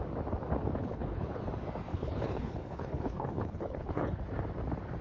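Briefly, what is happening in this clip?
Wind buffeting the microphone of a moving vehicle, a loud, gusty rumble that rises and falls irregularly throughout.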